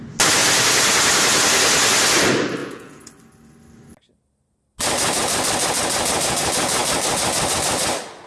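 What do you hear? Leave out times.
Rifles fitted with a muzzle brake firing.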